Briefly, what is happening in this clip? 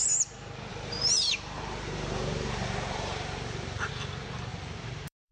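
Baby long-tailed macaque crying.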